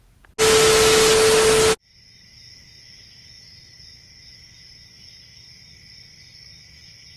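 A loud burst of static-like hiss with a steady low tone through it, lasting about a second and a half and cutting off sharply. It gives way to a faint, steady chorus of crickets chirping.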